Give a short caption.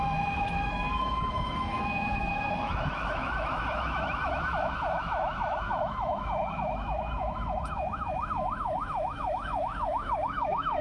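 Sirens of several fire engines pulling out in a convoy, overlapping and changing as each truck passes.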